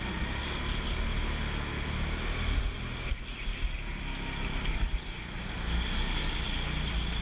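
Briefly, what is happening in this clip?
Go-kart motor running at speed, its pitch rising and falling through the corners, over steady rumble and rushing noise.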